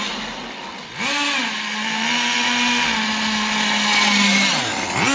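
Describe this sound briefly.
Thunder Tiger Pro-18BXS nitro glow engine of a 1/10 RC monster truck running at a high buzz.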